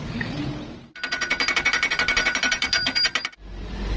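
Stick-welding arc burning an E6013 rod on steel: a fast, loud crackle from about a second in, which cuts off suddenly about two and a half seconds later. Softer, uneven crackling comes before it.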